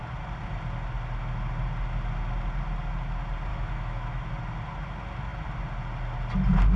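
Rally car's engine idling at the stage start line, then revved hard near the end, the pitch swinging up and down as the start approaches.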